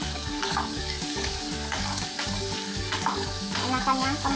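Squid pieces frying in hot oil in a nonstick saucepan, sizzling steadily, while a wooden spatula stirs them and knocks against the pan a few times.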